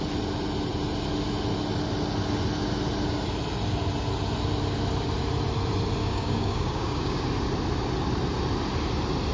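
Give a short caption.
Diesel engines of a Hitachi hydraulic excavator and a dump truck running steadily, with a low hum that shifts in pitch now and then.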